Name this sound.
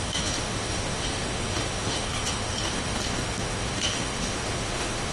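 cat playing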